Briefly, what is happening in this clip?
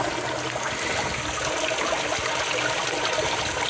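Steady rain on a wet street, with water running and trickling.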